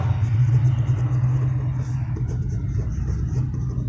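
A pen writing on paper, faint scratching strokes, over a steady low background rumble.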